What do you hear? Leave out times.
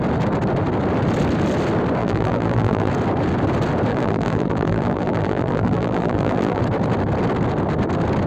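Steady wind rushing over the microphone of a phone held at a moving car's side window, with the car's tyre and engine noise underneath.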